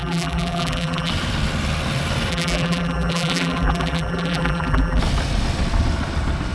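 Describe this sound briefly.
A vehicle engine running.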